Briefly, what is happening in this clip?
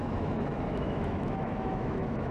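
Subway train rumbling steadily on the track, with faint whining tones that slide slowly in pitch.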